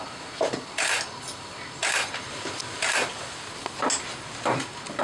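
Camera shutters clicking, roughly one shot a second at irregular intervals, about eight in all.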